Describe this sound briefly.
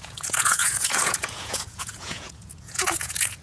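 A dog biting and chewing at hollow plastic Easter eggs, with irregular crisp crunches and clicks.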